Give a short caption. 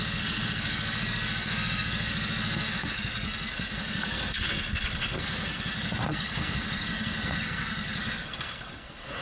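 Ducati motorcycle engine running at low revs as the bike rolls slowly: a steady low rumble.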